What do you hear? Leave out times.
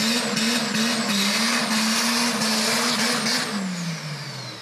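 Diesel pickup truck doing a burnout. The engine idles.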